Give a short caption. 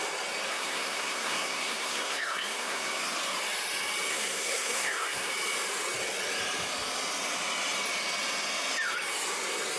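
Handheld hairdryer running steadily on a low setting.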